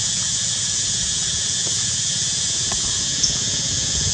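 Steady outdoor background hiss with a low rumble underneath, and a faint tick about three seconds in.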